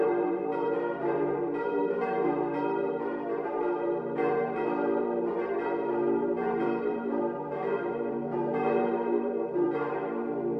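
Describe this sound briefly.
Four hard-cast-iron church bells by Weule (1949), tuned d', f', g' and b', swinging in full peal with overlapping strokes at a steady level. Their strike tones sit out of line with one another, a distorted strike-tone line in these ageing iron bells.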